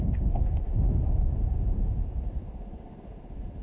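Wind buffeting the camera microphone on open water: a loud, ragged low rumble that eases off after about two seconds, with a few sharp clicks in the first second.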